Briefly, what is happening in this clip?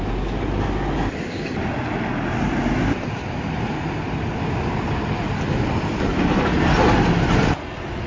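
Large bus engines running as buses manoeuvre and pull away, the sound changing abruptly several times as one bus gives way to another.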